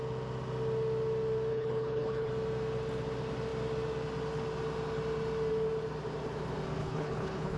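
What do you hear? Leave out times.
New Holland L228 skid steer's diesel engine running steadily at speed.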